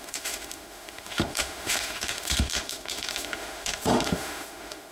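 Kitchen knife slicing through a block of unsalted butter on its paper wrapper over a wooden board: a run of soft, crisp clicks and paper crackles, with the loudest single tap about four seconds in.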